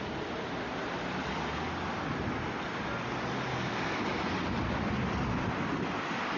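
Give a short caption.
Road traffic passing.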